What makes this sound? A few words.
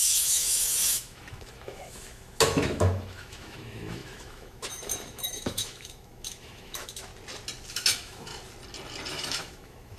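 air blow gun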